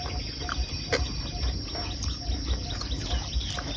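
Outdoor insect chorus: a steady high-pitched insect drone with a faint short note repeating about four times a second. There are a few sharp clicks and a low rumble underneath.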